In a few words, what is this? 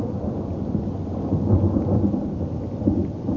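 thunder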